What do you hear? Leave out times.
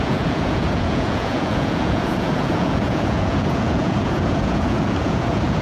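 Steady rush of ocean surf, with wind.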